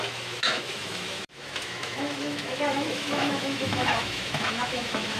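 Garlic and onion sizzling in oil in a metal wok while a spatula stirs and scrapes against the pan, with a sharp clack about half a second in. After a sudden break, shredded chicken breast is scraped off a plate into the hot wok, with more scraping strokes over the frying.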